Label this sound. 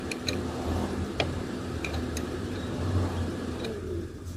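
motor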